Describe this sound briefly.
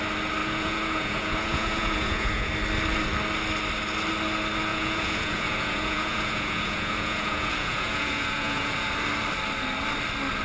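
Ski-Doo snowmobile engine running steadily at cruising speed.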